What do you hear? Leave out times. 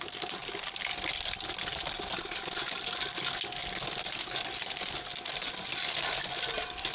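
Twin-shaft shredder's steel cutters chewing through a LEGO Technic car model: a dense, rapid crackle of plastic parts snapping and breaking over the steady whine of the shredder's drive.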